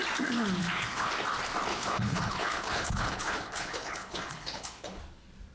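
Audience applauding for about five seconds, dying away near the end, with a throat being cleared near the start and two low thumps in the middle.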